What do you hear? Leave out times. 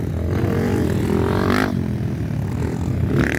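Several motocross bikes riding past, their engines revving and easing off over the jumps, the pitch rising and falling with more than one bike heard at once.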